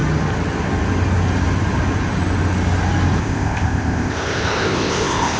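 Steady low rumble of city traffic, with an engine's hum underneath.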